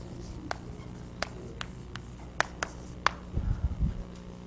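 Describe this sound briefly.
Chalk tapping and scraping on a chalkboard while writing, a string of sharp separate taps, with a few low thumps and a steady low hum underneath.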